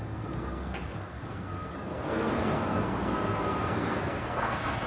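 Twin outboard motors on a center-console boat running as it pulls away from the ramp. The engine sound grows louder about two seconds in.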